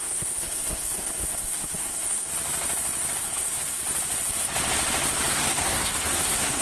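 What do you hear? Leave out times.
Portable band sawmill running: its stationary engine chugging steadily under a high, steady whine from the band saw as the blade cuts through a saman (rain tree) log.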